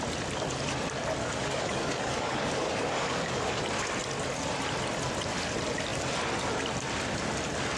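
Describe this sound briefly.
Shaking table (gravity table concentrator) running: a steady wash of water flowing over the deck, over a low steady hum from the drive, with scattered faint clicks.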